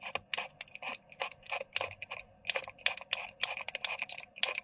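Quick, irregular light clicks, several a second, as a screwdriver levers round the brushless motor's fan of an opened cordless jigsaw, turning the motor by hand and working its gear reduction and up-and-down plunger.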